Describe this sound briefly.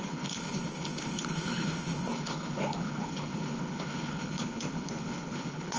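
A hook pick and tension bar working inside a brass pin-tumbler padlock: quiet, scattered metallic clicks and ticks as the pins are probed under tension.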